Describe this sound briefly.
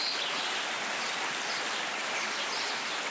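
Shallow rocky stream running with a steady rush of water.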